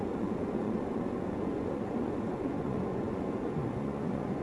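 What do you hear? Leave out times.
Steady low background noise, even throughout with no distinct strokes or events.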